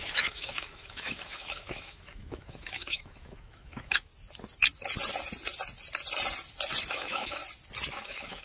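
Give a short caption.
Irregular rustling and crunching of tall grass and leaves brushing against the camera as it is carried low along a dirt trail, with many short crackles.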